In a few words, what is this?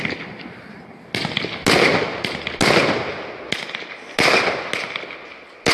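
fireworks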